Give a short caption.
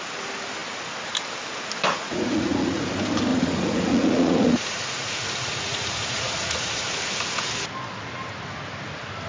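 Minced chicken sizzling as it fries in a pan, in several stretches whose loudness jumps abruptly up and down.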